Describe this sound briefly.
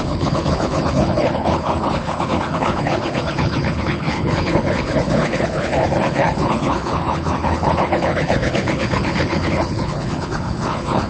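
Handheld torch flame hissing steadily with a slight flutter as it is played over wet acrylic pour paint, a step that pops air bubbles and brings out lacing in the paint.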